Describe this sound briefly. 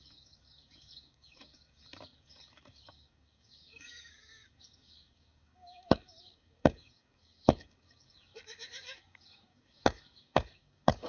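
Livestock bleating a few times, with faint bird chirps in the background.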